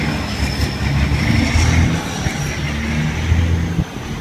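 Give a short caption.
A motor vehicle engine running nearby: a low, uneven rumble.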